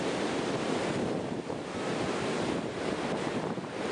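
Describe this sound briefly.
Ocean surf breaking and washing up a sandy beach.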